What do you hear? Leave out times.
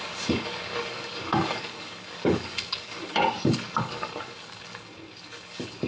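Wooden spoon stirring grated carrots in a steel pot.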